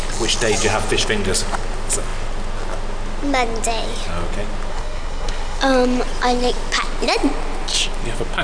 Sports Hall talking lunch with 1/2H
UK, 8 March 2011